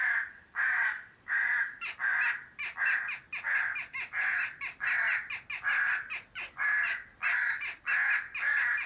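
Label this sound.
crow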